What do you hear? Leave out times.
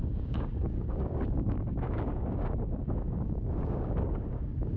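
Strong wind buffeting a microphone carried on a moving electric scooter, a heavy steady rumble throughout.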